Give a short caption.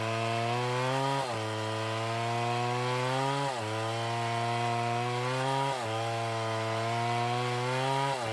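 Large STIHL two-stroke chainsaw cutting through a palm log under full throttle.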